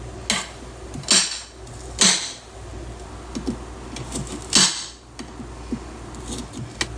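Kitchen knife chopping cauliflower florets on a cutting board: four sharp knocks of the blade hitting the board, unevenly spaced over the first five seconds, with fainter taps between.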